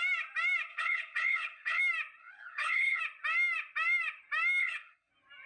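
Indian peafowl (peacock) calling: a rapid series of short notes, about three a second, each rising and falling in pitch. The calls come in two bouts with a brief break about one and a half seconds in, stop about four and a half seconds in, and fainter calls start again near the end.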